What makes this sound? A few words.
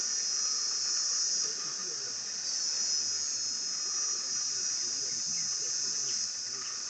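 insects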